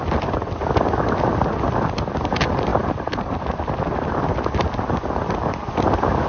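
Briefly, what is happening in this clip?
Steady road and engine noise inside a semi-truck's cab at highway speed, with a few faint clicks.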